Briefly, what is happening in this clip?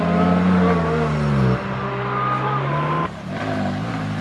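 Ferrari 458's V8 accelerating hard several times, its note climbing steeply in pitch and dropping back between pulls.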